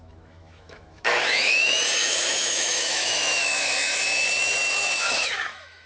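Corded circular saw cutting through a 2x8 board. The motor whines up about a second in, runs through the cut for about four seconds with its pitch sagging slightly under load, then is switched off and winds down.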